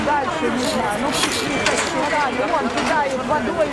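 Large outdoor crowd of many overlapping voices talking and calling out at once, with no single speaker standing out.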